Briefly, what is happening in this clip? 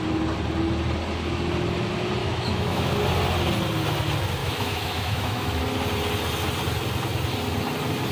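Ashok Leyland 12-wheel lorry's diesel engine running steadily as the truck descends a ghat road, with a faint engine note that drifts slightly in pitch over a constant hiss.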